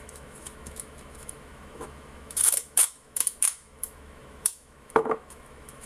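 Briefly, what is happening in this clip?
Grey duct tape pulled off its roll and torn.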